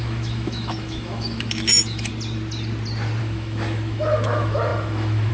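Dogs barking and yelping, over a steady low hum. A sharp metal clink of the moka pot being put together comes about one and a half seconds in.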